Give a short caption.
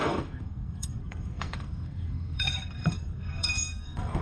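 Tools and gear being handled and moved in under the bottom of a garage door.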